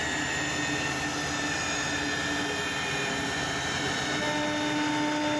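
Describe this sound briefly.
Three-spindle CNC router running, its spindles whining steadily while the bits cut grooves in a wood panel.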